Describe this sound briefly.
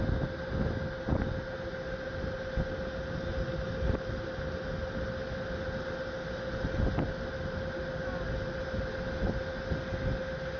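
A tour boat's engine running steadily with a constant hum, and wind on the microphone.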